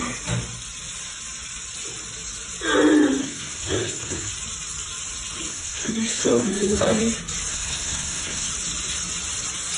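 Kitchen tap running steadily into a stainless steel sink.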